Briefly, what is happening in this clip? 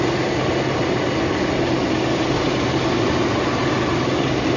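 Homemade lathe rig turning a glue-applicator roller, running with a steady mechanical hum.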